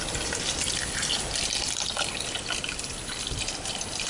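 Cold water pouring from a plastic pitcher into a steel pot of salted, chopped vegetables, covering them, a little louder about one and a half to two seconds in.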